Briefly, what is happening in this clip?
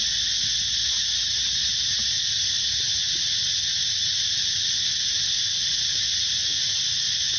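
Steady, high-pitched insect chorus, unbroken and unchanging throughout.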